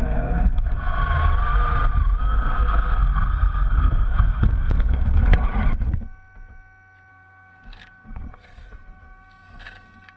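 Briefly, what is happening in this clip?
Electric RC crawler truck's motor and gears whining as it drives over snow, the pitch wavering with the throttle over a heavy rumble, heard from a camera mounted on the truck.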